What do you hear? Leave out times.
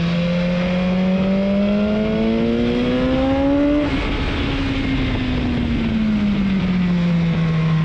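Motorcycle engine running under way, its pitch rising and falling again and again as it speeds up and eases off.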